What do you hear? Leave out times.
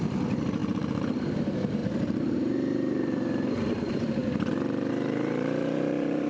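Motorcycle engine pulling through the gears while riding, its pitch climbing and dropping back at each shift.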